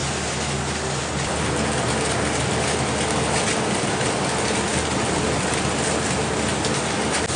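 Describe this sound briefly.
Steady rushing noise with a faint low hum.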